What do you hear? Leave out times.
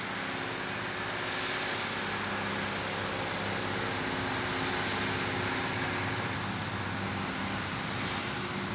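Diesel multiple-unit trains passing: first a rumble with rapid wheel clicks over the rail joints.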